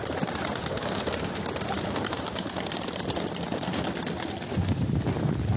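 A flock of domestic pigeons fluttering down to feed: a dense, continuous patter of wingbeats and scuffling.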